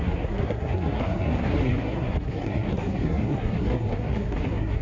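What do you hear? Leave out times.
Steady wind rush buffeting the microphone of a camera mounted outside a Lincoln Mark VIII cruising at highway speed, with the car's driving noise underneath.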